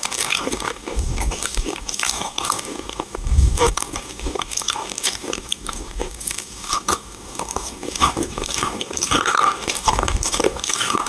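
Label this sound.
chewing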